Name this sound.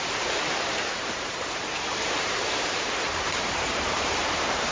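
footsteps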